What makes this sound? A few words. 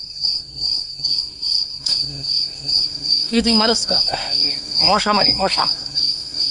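cricket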